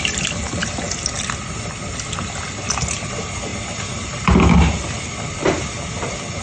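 Water poured from a jug into a beef and potato curry simmering in a clay pot, the curry bubbling and ticking. A heavy thump about four seconds in is the loudest sound.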